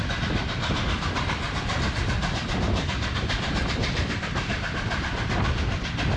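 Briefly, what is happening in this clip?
Steam-hauled passenger train behind C38-class Pacific locomotive 3801 running along the line: a steady, loud rumble of wheels on rails, with steam from the locomotive.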